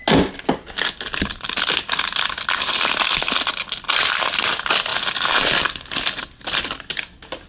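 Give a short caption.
Trading-card packaging being torn open: plastic wrapping ripped and crinkled, with scattered clicks and taps.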